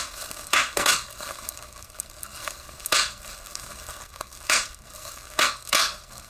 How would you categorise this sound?
Sound effects > Objects / House appliances